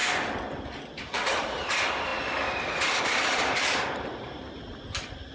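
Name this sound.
power tool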